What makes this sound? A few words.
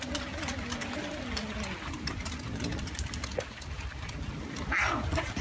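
animal call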